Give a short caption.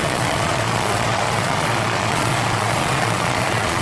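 International 1256's turbocharged six-cylinder diesel engine idling steadily.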